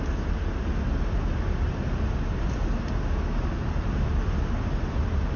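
Steady low rumble of a car driving at about 45 mph, tyre and engine noise heard from inside the cabin.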